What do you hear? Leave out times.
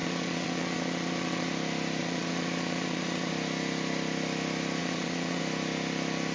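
A small engine running steadily at an even pitch.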